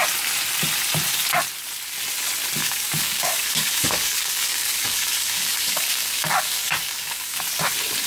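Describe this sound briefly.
Oil sizzling steadily under green peppers and chopped nuts stir-frying in a frying pan. Irregular clacks and scrapes come from a plastic spoon stirring against the pan.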